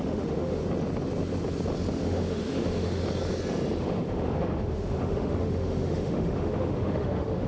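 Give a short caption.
Motorcycle engine running steadily at cruising speed while riding, with wind rushing over the microphone.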